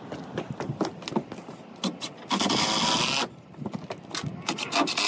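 Cordless drill running in two short bursts of about a second each, one about two and a half seconds in and one near the end, with the pitch of its motor steady under load. Small knocks and clatter come between the bursts.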